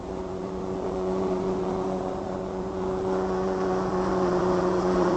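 Small electric motor whirring at a steady pitch: the pan motor of a security camera turning. It spins up in a quick upward glide, holds one even hum and spins down with a short falling glide.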